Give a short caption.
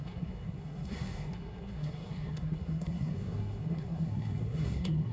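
Car engine idling, a steady low rumble heard inside the cabin, with a few faint clicks of chewing.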